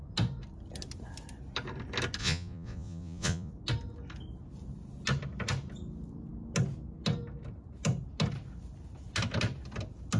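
Sharp metallic clicks from a socket ratchet and a click-type torque wrench as the skid plate's 10 mm bolts are run down and torqued to 10 N·m. The clicks come irregularly, a few a second, some single and some in quick pairs or clusters.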